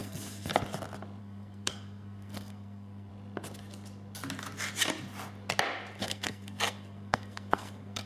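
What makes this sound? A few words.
paper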